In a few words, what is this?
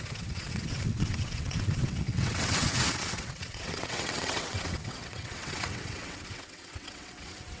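skis on snow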